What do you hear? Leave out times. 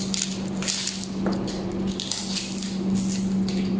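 Dry outer skin of a red onion being peeled and scraped off with a small kitchen knife: a series of short, crackly scrapes, over a steady low hum.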